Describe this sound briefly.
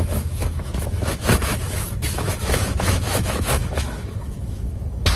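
Rubbing and scuffing of an inflated Luno air mattress being handled and shoved into place against a car's seats, a run of short irregular strokes over a steady low rumble.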